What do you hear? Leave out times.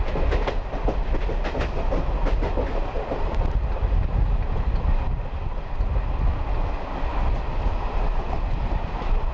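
DEMU diesel multiple-unit train running along the line, heard on board: a steady low rumble of wheels on rail with scattered clicks.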